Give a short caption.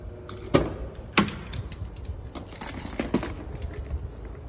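A string of sharp clicks and knocks over a low steady rumble: a car door being opened and a plastic pet carrier being handled and set on the seat.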